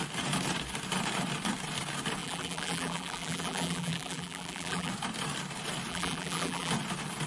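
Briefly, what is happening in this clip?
Rain falling steadily on a car, a dense patter of drops striking the body, with a few heavier hits standing out.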